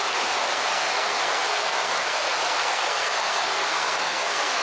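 Steady rushing of flowing river water, an even hiss with no distinct splashes.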